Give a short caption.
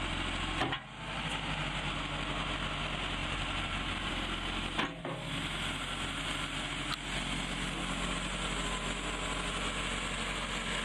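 Caterpillar 446B backhoe loader's diesel engine running steadily while the backhoe boom and bucket are worked, with a few short knocks standing out over it.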